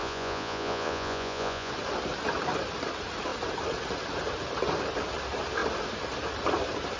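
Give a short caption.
Steady rain falling on lake water and surrounding leaves. A few single drops land louder and closer now and then.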